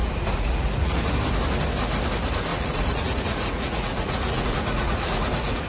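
Colored pencil scratching on drawing paper in quick, even back-and-forth shading strokes. The strokes start about a second in and pause briefly near the end.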